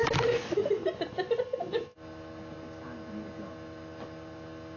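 Loud rustling and handling noise with a voice over it for about the first second, dying away; about two seconds in the sound cuts off abruptly and a steady electrical hum takes over.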